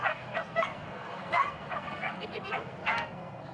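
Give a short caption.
A dog barking repeatedly in short barks, in two quick runs.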